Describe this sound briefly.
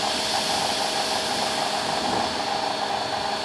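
Pressure washer running steadily as its wand sprays water onto a truck's hood and engine bay: a constant motor and pump whine under the hiss of the spray.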